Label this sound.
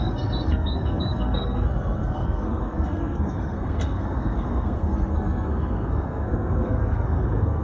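birds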